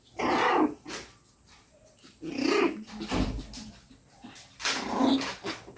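Shih Tzu puppies growling and yapping at each other in play, in several short bursts, with a dull thump about halfway through.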